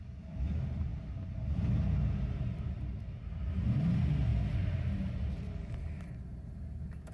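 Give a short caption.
Wind buffeting the microphone.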